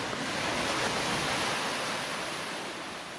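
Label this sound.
ocean waves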